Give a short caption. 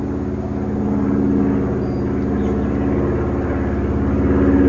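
Airplane flying over.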